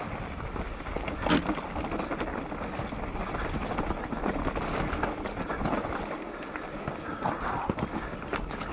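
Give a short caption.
Mountain bike descending a dry dirt trail: tyres crunching over loose stones, dirt and dry leaves while the bike rattles steadily, with a few sharp knocks as it hits bumps.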